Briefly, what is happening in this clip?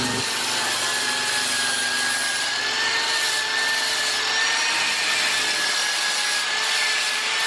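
Steady whirring machine noise with a faint, slightly wavering high tone.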